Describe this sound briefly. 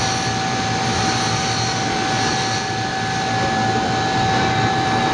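Electric motor whine from a mobile lift platform transporter over a steady hiss.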